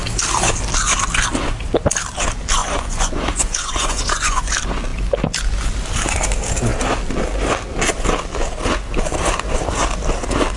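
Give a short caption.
Crushed ice being crunched and chewed close to a clip-on microphone: a continuous, dense crackle, with a metal spoon digging through the ice in the bowl.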